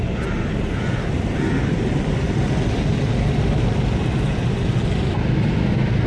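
Steady outdoor background noise: a low, even rumble with a faint hiss above it and no distinct events.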